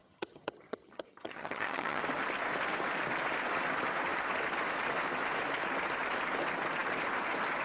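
Audience applauding: a few scattered claps at first, then about a second in, full, steady applause from the whole hall.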